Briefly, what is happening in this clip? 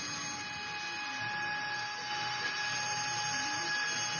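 CNC router cutting a wooden board: the spindle's steady high-pitched whine, with the rougher, shifting noise of the bit cutting and the machine moving underneath.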